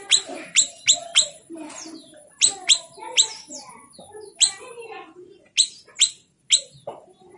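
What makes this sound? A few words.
songbird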